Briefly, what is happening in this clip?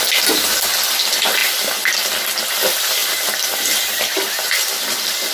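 Bhatura deep-frying in hot oil: a steady sizzle with frequent crackling pops.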